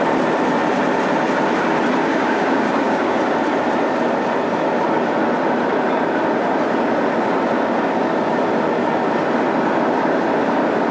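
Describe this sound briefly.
Class 37 diesel locomotive's English Electric V12 engine idling steadily, loud and close.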